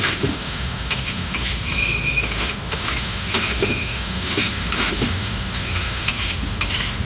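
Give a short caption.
Noodles sizzling in a hot wok while being stir-fried, with a metal spatula scraping and clacking against the wok in frequent sharp knocks over a steady frying hiss.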